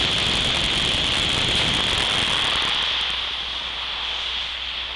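Two Estes C6-5 model rocket motors joined end to end as one segmented solid-propellant motor, burning with a loud, steady hiss for about five seconds. The hiss eases slightly after about three seconds, then cuts off. During this burn the hot gases breach the masking-taped joint between the segments.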